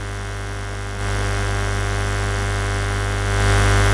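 Steady electrical mains hum in the microphone and sound system during a pause in speech. It grows louder about a second in and again shortly before the end.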